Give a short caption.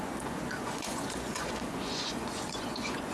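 Close-miked biting and chewing of a chocolate-coated ice cream bar: soft, scattered crunching clicks as the coating breaks.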